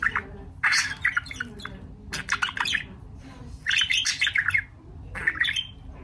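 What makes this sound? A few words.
budgie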